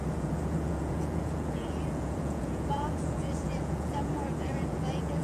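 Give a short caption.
Steady low drone of an airliner cabin in flight, with faint, indistinct voices of people talking nearby.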